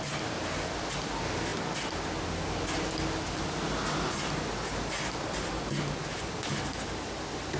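Small pliers bending a thin wire, giving faint irregular clicks and scrapes of metal on metal over a low steady hiss.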